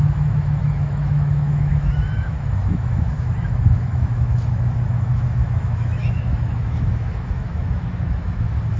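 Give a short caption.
Steady low rumble of distant road traffic, with faint, scattered short bird calls above it.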